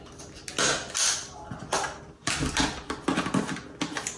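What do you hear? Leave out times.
Sharp plastic clicks and knocks from a VICTURE HC300 trail camera being handled: its latches are unclipped and the hinged plastic housing is opened.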